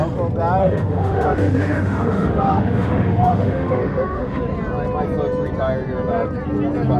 neoscenes: fiddlers at pancake breakfast
AZ, USA